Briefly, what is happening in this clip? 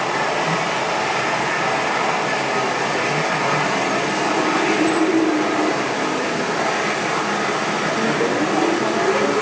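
Märklin HO-scale AC model trains running on the layout.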